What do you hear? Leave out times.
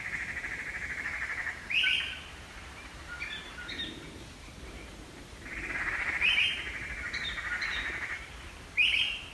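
Small birds chirping.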